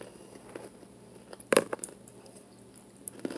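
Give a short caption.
Hard chunks of an arrowroot starch mix being bitten and chewed: irregular sharp crunches.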